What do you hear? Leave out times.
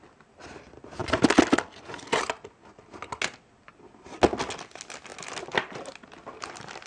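Clear plastic packaging and a cardboard toy box being handled.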